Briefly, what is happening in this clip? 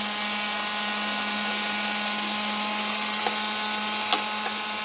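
A steady machine hum runs throughout.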